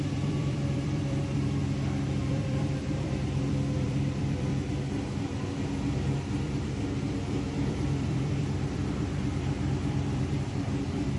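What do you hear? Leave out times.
Twin-turbo 5.3 L L33 LS V8 running in a pickup on a chassis dyno, with a whine from the spinning driveline and dyno roller falling slowly and smoothly in pitch as they coast down.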